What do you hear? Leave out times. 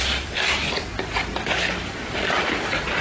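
A cardboard product box being handled and turned over, with scattered light taps, scrapes and rustles of the cardboard.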